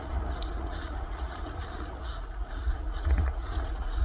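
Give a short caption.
Electric mountain bike ridden fast down a dirt trail: wind buffeting the camera microphone in a gusty rumble, tyres rolling over the ground and the bike rattling.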